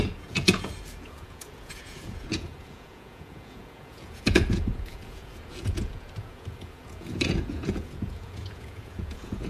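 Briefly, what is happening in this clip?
Irregular metallic clicks and clanks from a three-jaw bearing puller being worked on a hot tub pump motor shaft as its forcing screw is turned with a hand tool, drawing the motor bearing off.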